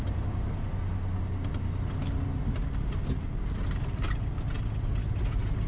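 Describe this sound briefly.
Semi-truck tractor driving, heard from inside the cab: a steady low engine and road rumble with scattered rattles and clicks.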